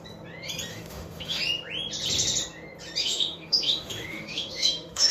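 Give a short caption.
Caged European goldfinches twittering and chirping in quick, high, busy phrases, with a few sharp knocks.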